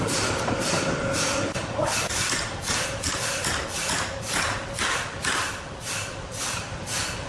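Rhythmic scraping or brushing strokes, a little over two a second, over the steady hum of sawmill machinery.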